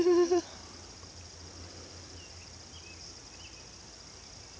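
Crickets chirping in a steady high trill, with a few faint bird chirps in the middle. A short hummed voice sound, the loudest thing, opens it and lasts about half a second.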